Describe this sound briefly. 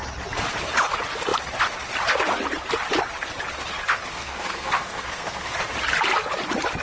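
Water splashing and trickling as crocodile hatchlings swim in shallow river water, in many short, irregular splashes.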